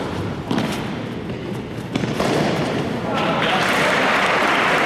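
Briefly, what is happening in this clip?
A padel rally.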